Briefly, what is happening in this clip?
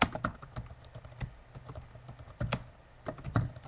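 Typing on a computer keyboard: irregular keystrokes in short uneven runs with pauses between them, over a faint steady hum.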